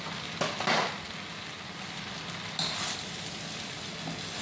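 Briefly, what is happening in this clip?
Noodles sizzling faintly in a frying pan, with a few sharp knocks and scrapes of a wooden spatula against the pan as they are stirred.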